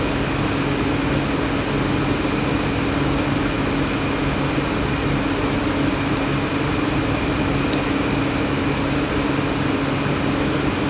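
Steady mechanical hum with a low tone, like a running fan or air conditioner, unchanging throughout. A couple of faint clicks past the middle.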